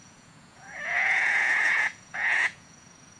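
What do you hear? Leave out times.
Steady high insect trilling with a regular pulse.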